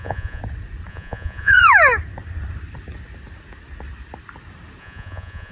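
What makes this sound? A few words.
elk call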